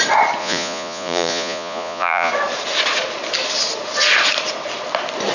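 A dog barking a few times, short barks spaced about two seconds apart.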